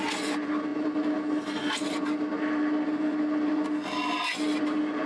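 Drill press motor running with a steady hum while a 5 mm twist bit drills small holes through a sheet-metal panel, with a short grinding cut three times, at about half a second in, near the middle and toward the end, as the bit goes through.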